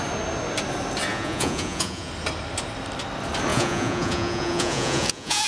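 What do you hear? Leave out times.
Horizontal plastic injection moulding machine running on a factory floor.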